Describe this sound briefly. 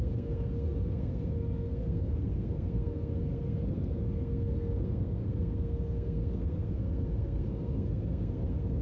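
Airliner cabin noise in flight: a steady rumble of engines and airflow, with a constant mid-pitched hum running through it.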